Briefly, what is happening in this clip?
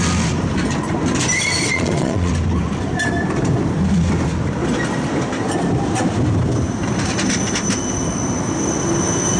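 Siemens Combino tram running on its tracks, heard from inside the car: a steady rumble of wheels on rail.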